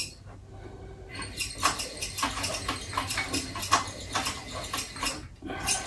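Cowboy CB-4500 heavy-duty sewing machine stitching thick leather slowly with heavy thread, heard as faint, irregular clicks of the needle strokes. The clicks begin about a second in and pause briefly around five and a half seconds in.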